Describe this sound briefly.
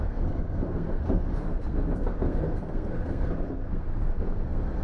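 Shonan Monorail Series 5000 suspended monorail car running between stations, heard from inside the cabin: a loud, steady running noise from its rubber tyres in the overhead track beam, with scattered faint clicks.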